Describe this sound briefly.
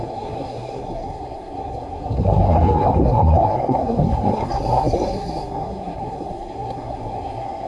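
Scuba regulator breathing heard through an underwater camera housing.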